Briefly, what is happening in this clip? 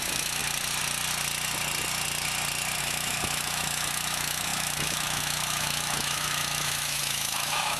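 DeWalt gasoline pressure washer running steadily: its small engine's drone under the hiss of the high-pressure water spray from the wand.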